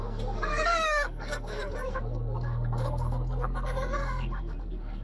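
Caged chickens calling, with one loud squawk about a second in and softer clucking after.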